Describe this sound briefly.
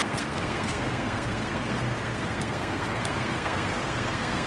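Outdoor winter storm ambience: a steady hiss of falling wet snow.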